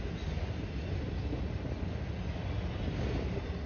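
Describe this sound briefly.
A train rolling past, its wheels clacking over the rail joints in a steady heavy rumble.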